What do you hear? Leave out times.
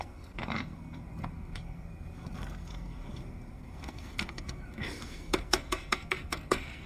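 Metal clicks, taps and scrapes of hand work on a box truck's rear door bolt and hinge hardware.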